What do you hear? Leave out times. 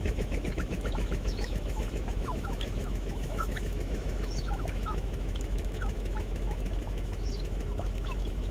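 Mallard ducks dabbling and feeding in a shallow rock pool: faint splashing and small clicks of bills working the water.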